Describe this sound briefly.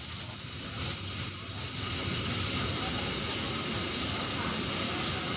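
Loaded freight flat wagons rolling past on the rails with a steady rumble of wheels on track.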